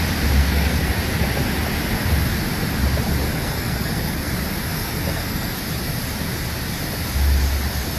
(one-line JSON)
{"title": "Minnie Ha Ha Park, Sunset Hills, Missouri, USA - Minnie Ha Ha", "date": "2020-09-05 14:24:00", "description": "Ambient sounds from field below Missouri Route 30 Highway Bridge crossing Meramec River", "latitude": "38.52", "longitude": "-90.43", "altitude": "120", "timezone": "America/Chicago"}